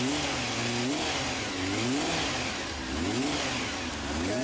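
2004 Honda CB750 (RC42) air-cooled inline-four running through an SP Tadao titanium full exhaust, revved in short throttle blips about once a second, the pitch rising and falling with each blip.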